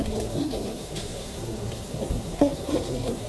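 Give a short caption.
Pencil compass being stepped along a wooden knee-wall cap, marking baluster spacing: light scratching and rubbing of the point and pencil on the wood, with a few small irregular ticks.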